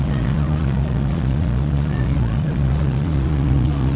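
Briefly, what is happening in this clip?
Outboard motor of a coaching launch running steadily at a constant speed, with water rushing along the hull.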